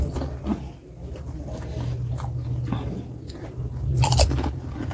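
Crisp panipuri shells being bitten and chewed: faint crunching, with one louder crunch about two-thirds of the way in.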